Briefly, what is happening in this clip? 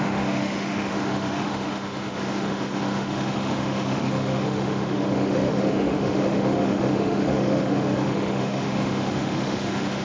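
Briggs & Stratton 5 HP single-cylinder engine running steadily at speed, driving a chipper-shredder, with the level swelling slightly now and then.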